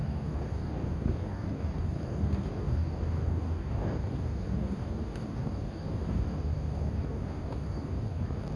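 Insects chirring steadily in the background over a low rumble, with a few faint taps and scrapes as a plastic toy excavator digs in the dirt.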